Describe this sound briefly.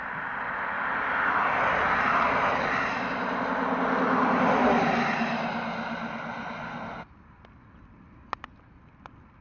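Very loud, steady rush of wind and road noise from a moving car.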